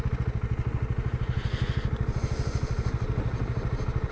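Bajaj Dominar 400's single-cylinder engine running at low speed, its exhaust giving a fast, even pulse. A brief hiss rises over it about one and a half seconds in.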